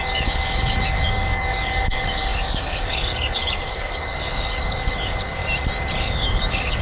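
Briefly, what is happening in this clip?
Many small birds chirping and singing throughout, over a steady mechanical hum with constant whining tones and a low rumble. A few short knocks stand out.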